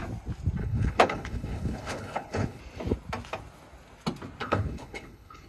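A string of about ten irregular knocks and clunks from tools and metal car parts being worked on, getting fainter toward the end.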